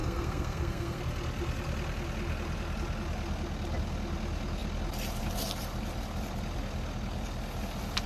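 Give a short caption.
Ford F-350 pickup's engine running low and steady as the truck creeps slowly, a front wheel rolling over a shallow-buried pipe. A couple of faint ticks can be heard over it.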